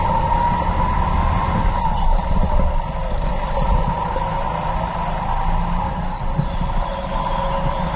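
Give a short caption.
Go-kart motor running at speed.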